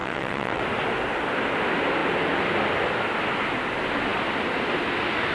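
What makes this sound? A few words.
jet airliner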